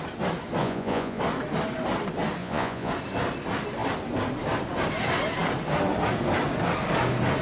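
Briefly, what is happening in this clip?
Rio Grande Southern No. 20, a narrow-gauge 4-6-0 steam locomotive, working a train: a regular beat of exhaust chuffs with hissing steam, the beat quickening until it blurs into a continuous rush as the engine gathers speed.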